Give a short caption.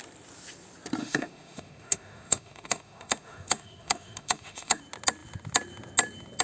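Hatchet blows on pine wood.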